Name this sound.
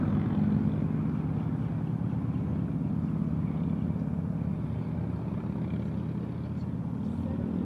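vehicle engine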